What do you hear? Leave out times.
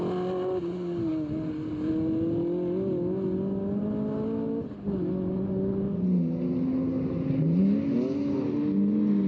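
Honda K20A inline-four in a Lotus Elise revving hard on track, its note climbing and dropping over and over with throttle and gear changes.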